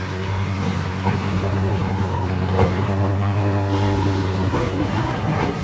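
1963 Chevrolet pickup's engine running steadily, heard from inside the cab, with a few light clicks.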